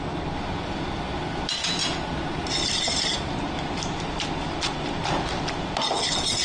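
Metal tongs clicking against a stainless steel sauté pan as pasta is stirred and the pan is shaken and tossed on the hob. Two short rasping scrapes come a few seconds apart, the second starting with the loudest click, over a steady low hum.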